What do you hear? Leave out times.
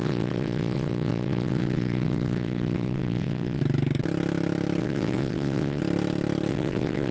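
Motorcycle engine running steadily under way, heard from the seat behind the rider.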